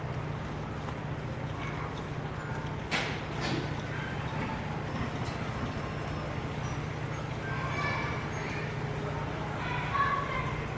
Small alley, Community alley at night
Sony Hi-MD MZ-RH1 +Sony ECM-MS907
New Taipei City, Taiwan, 16 February